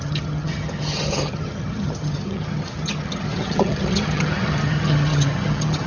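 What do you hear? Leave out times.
Close-up eating sounds: chewing and wet smacking, with fingers mixing rice and curry on metal plates, as scattered small clicks and squishes. A low steady hum sits underneath.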